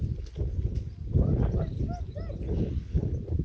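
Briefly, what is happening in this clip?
Clothes being scrubbed and wrung by hand in a plastic basin of water, with irregular sloshing and rubbing.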